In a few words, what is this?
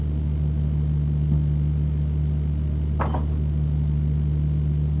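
boat engine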